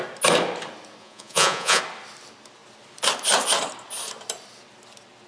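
Cordless drill/driver running in three short bursts, backing out the trunk-lid hinge bolts.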